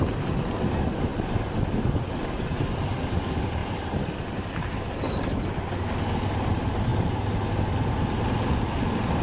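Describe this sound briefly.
Steady engine drone and road rumble of a vehicle driving along an unpaved dirt road, heard from on board.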